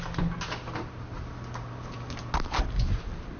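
Clicks, knocks and rustling from a small camera drone being handled by hand, over a steady low hum that cuts off about two seconds in. Several louder thumps follow.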